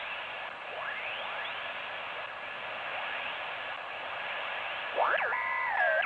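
TEN-TEC SP-325 shortwave receiver being tuned in LSB across the 40-metre amateur band: steady band-noise hiss with thin rising whistles as signals slide through the passband. About four and a half seconds in, a louder signal sweeps past, warbling up and down for about a second.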